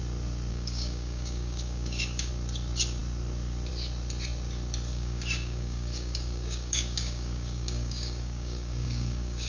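Metal spoon scraping and clicking against a stone bowl as a paste is mixed: faint, irregular scrapes and ticks, two of them sharper, over a steady low hum.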